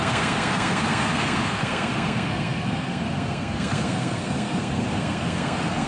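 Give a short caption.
Ocean surf breaking.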